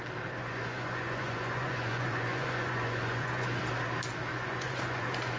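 Steady background hum and hiss in a small room, slowly getting a little louder, with a faint click about four seconds in.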